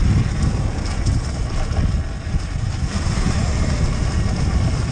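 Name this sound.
wind noise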